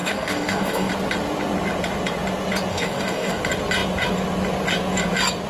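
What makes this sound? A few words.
weld cleaning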